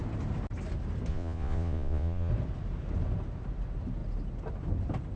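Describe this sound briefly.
Motorhome driving, heard from inside.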